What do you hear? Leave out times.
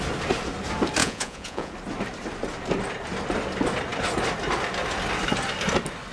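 Passenger coaches of a steam-hauled train rolling past close by, the wheels clattering with many sharp, irregular clicks and knocks over the rail joints.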